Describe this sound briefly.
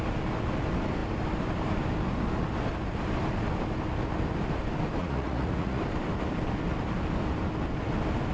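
Yamaha YZF-R6's 600 cc inline-four running at steady cruise.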